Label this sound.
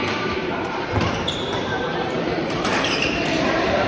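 badminton racket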